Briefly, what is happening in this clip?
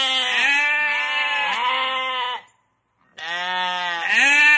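Domestic sheep bleating: three long, quavering baas separated by short pauses.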